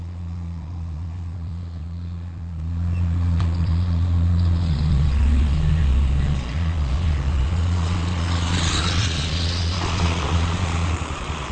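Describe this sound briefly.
City street traffic: cars and motorcycles running along the road.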